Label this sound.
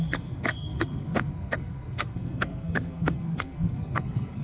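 pop-it toy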